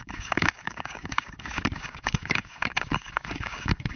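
Close handling noise from a GoPro lying in dry leaf litter: rapid, irregular knocks, scrapes and leaf crackles right at the microphone as it is handled.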